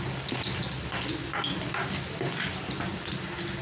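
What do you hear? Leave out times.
Potato and onion lachha pakoras deep-frying in hot oil in a wok: steady sizzling with frequent small crackles and pops.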